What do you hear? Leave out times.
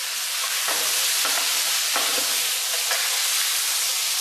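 Tiger prawns sizzling in oil in a non-stick wok while a spatula stirs and turns them.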